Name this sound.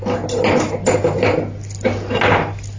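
pliers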